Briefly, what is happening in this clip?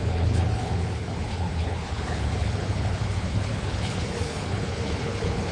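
Cabin noise inside a Nova Bus LFS hybrid-electric city bus under way: a steady low rumble of drivetrain and road noise, with a faint wavering whine above it.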